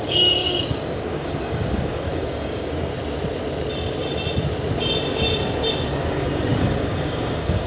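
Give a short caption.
Passenger train running on the rails: a steady rumble of wheels and coaches.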